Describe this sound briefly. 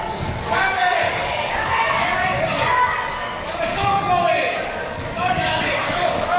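A basketball bouncing on a gymnasium floor amid shouts and calls from players and spectators, echoing in the large hall.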